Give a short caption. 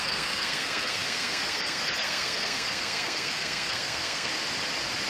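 Rocky stream rushing and splashing over stones in small cascades: a steady, unbroken rush of water that starts at once and holds level throughout.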